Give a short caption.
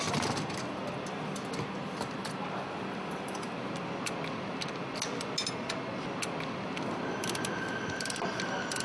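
Sharp metallic clicks and clinks, about half a dozen scattered through, over a steady background noise: sheet-metal exhaust cladding and open-end wrenches knocking against the steel parts of a MaK M 32 C diesel engine while the cladding is unclipped and a bracket bolt is loosened.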